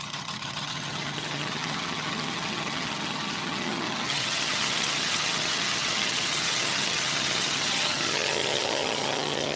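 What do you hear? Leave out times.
Drag-racing engines at the starting line, the dragster's injected engine idling with a rapid, lumpy pulse.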